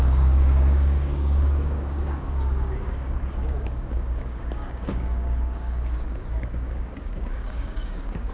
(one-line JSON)
{"title": "Maybachufer, weekly market - market walk", "date": "2012-03-02 17:10:00", "description": "walk through crowded market. pipe player the entrance. the hour before it closes, many people come here to get cheap fruits and vegetables.\n(tech: SD702 DPA4060 binaural)", "latitude": "52.49", "longitude": "13.42", "altitude": "38", "timezone": "Europe/Berlin"}